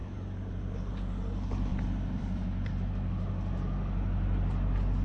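A motor running steadily, a low even hum that slowly grows louder, with a few faint ticks over it.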